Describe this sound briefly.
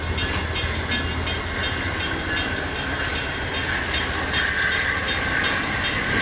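Amtrak passenger train pulling away with a steady low rumble.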